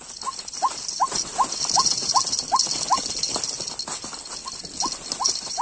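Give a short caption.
White-breasted waterhen calls.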